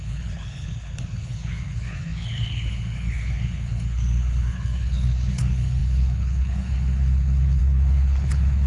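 A low, steady engine rumble, like a motor running at idle, with a few faint high chirps in the first half.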